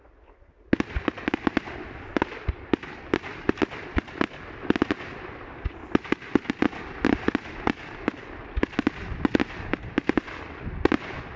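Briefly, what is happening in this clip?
Daylight fireworks display: a few sharp reports.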